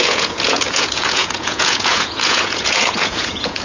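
Clear plastic pastry bag crinkling and rustling in irregular crackles as it is handled and filled with avocado puree.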